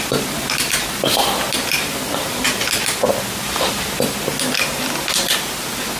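Light, sharp clicks at irregular intervals, a couple of dozen, with a few duller taps among them: a small push-button switch for add-on LED scooter lights being pressed again and again to cycle the lights' modes.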